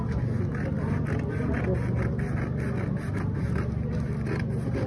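Scissors snipping through layered brown pattern paper in quick, uneven cuts, over a steady low hum.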